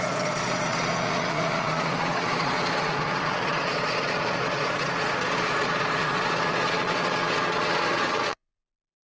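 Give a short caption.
Alvis Scorpion tracked light tank engine running steadily as the vehicle drives, with a thin high whine over the engine note.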